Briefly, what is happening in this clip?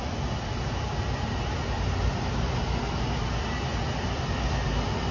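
Honolulu Skyline metro train running on its elevated guideway, heard from inside the car.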